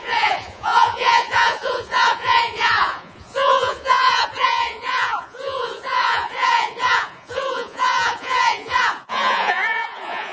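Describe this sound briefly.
A crowd of protesters chanting a slogan together in a steady rhythm of shouted syllables.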